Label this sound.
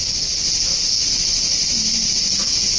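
insects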